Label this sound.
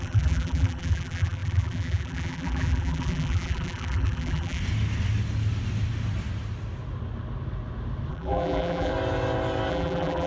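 freight train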